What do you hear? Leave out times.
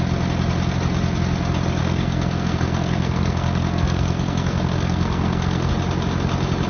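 Small old tractor's engine running steadily at an even speed as it drives along, with no change in pitch.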